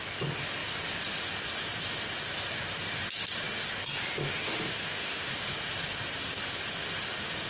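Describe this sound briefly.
Scissors snipping open a small boxed milk carton.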